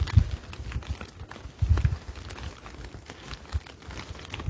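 Scattered raindrops ticking on an umbrella overhead, with a few dull footstep thuds on wet pavement, heard through in-ear binaural microphones.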